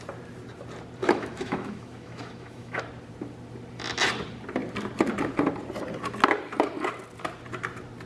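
Irregular plastic clicks, knocks and rattles as the airbox parts are handled and the engine control module is worked loose and lifted out, busiest in the second half.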